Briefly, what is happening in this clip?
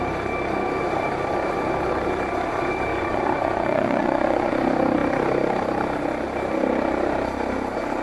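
MD 902 Explorer air ambulance helicopter taking off.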